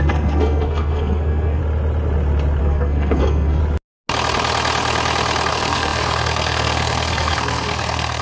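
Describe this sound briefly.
Sany SY55C mini excavator's diesel engine running while its steel tracks crawl and clank over loose dirt.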